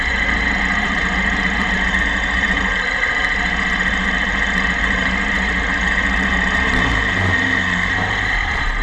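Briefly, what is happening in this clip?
Honda VFR400 V4 engine running at low revs as the bike rolls slowly, heard from a camera mounted on the bike.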